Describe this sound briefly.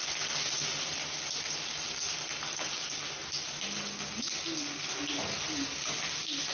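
Marinated chicken pieces deep-frying in hot oil in a kadai: a steady sizzle with scattered sharp crackles and pops.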